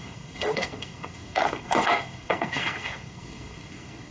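Packaging being handled on a desk: a few short rustles and knocks, the loudest about two seconds in.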